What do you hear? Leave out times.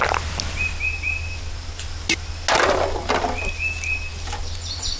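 Outdoor ambience with a steady low hum and short bird chirps now and then.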